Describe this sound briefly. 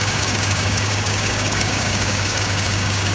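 A 1969 Datsun 1300 pickup's four-cylinder engine idling steadily under the open hood, with a faint steady whine over the low hum.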